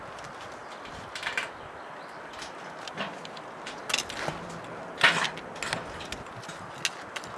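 Footsteps on a metal grating footbridge: irregular clanks and knocks, roughly one every half second to second, as a mountain biker walks across with his bike on his shoulder. A steady hiss runs underneath.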